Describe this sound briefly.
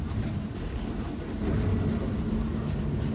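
Inside a moving R46 New York subway car: a steady low rumble of the train running on the track, with short clicks of the wheels over rail joints.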